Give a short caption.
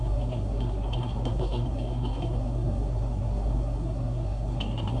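Typing on a computer keyboard.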